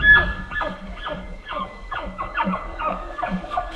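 Elk chuckle: a rapid, steady series of short grunting notes, each sliding down in pitch, with a thin high whistle held under them for about the first three seconds.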